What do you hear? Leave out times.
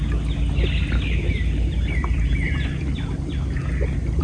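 Several birds singing and calling.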